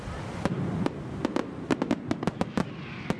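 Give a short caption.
Aerial fireworks shells bursting overhead in a continuous barrage of bangs and crackling.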